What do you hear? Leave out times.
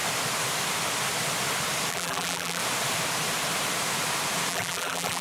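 Steady, even rushing noise that does not change, with nothing else standing out.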